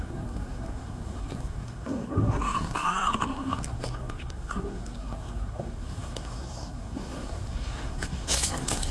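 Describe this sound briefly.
A cat eating, with quiet chewing and crunching and scattered small clicks.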